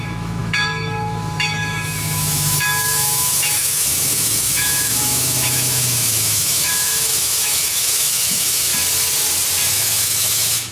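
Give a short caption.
Replica York No. 17 4-4-0 steam locomotive moving off.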